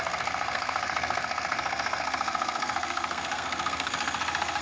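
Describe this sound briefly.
Two-wheel power tiller's single-cylinder diesel engine running steadily with a rapid, even knocking clatter as it drives its cage wheels through paddy-field mud.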